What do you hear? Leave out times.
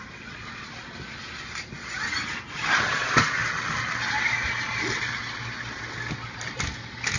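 Toy car's gears and wheels whirring as it runs across a tile floor.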